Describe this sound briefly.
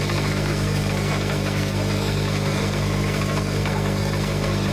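Steady low electrical hum of an aquarium pump, made of several even tones that do not change.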